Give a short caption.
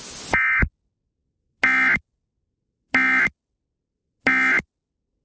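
Emergency Alert System end-of-message data bursts over a radio stream.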